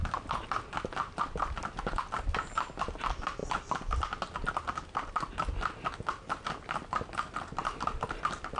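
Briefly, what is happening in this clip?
Two harnessed ponies walking on a tarmac lane, their hooves clip-clopping in a steady, even rhythm.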